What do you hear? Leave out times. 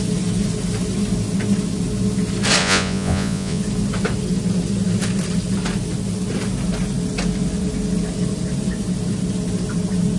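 Burger food-truck kitchen at work: a steady low machine hum under scattered light clicks and knocks of cooking utensils.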